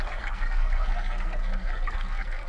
Atkočiškės, Lithuania, flooded
spring, flood. hydrophone in river and geophone on metallic structure above
Utenos apskritis, Lietuva, 28 February 2021